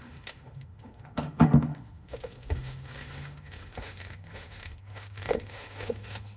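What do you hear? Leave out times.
Kitchen scissors scraping scales off a whole raw angelfish: irregular rasping scrapes and crinkling as the scales come loose, with a few louder strokes.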